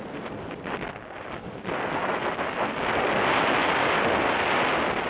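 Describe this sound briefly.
Wind buffeting the microphone of a camera on a moving mountain bike, mixed with the tyres rolling over a dirt singletrack and a few short rattles from bumps.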